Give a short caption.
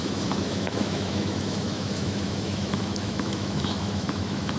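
Tennis court ambience between points: a steady low hum under faint background noise, with scattered light clicks and taps.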